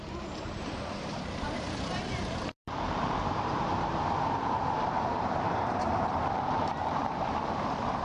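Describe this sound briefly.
Town-square street ambience: car traffic with people's voices in the background.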